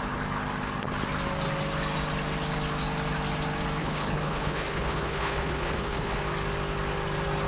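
Marine aquarium pump and filter running: a steady rush of moving water with a low hum, and one brief click about a second in.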